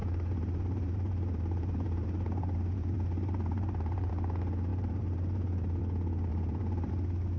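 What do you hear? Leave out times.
Robinson R22 helicopter in flight: its engine and rotors making a steady low drone that does not change.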